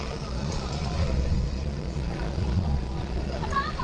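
Low rumble of a small electric race car driving close by on asphalt.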